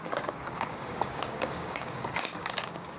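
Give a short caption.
Clear plastic lure box being opened and handled: irregular clicks and crackles of thin plastic.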